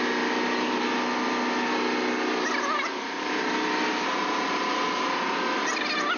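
Steady drone of running ship's engine-room machinery, a hum made of several steady tones. Brief voices call out about two and a half seconds in and again near the end.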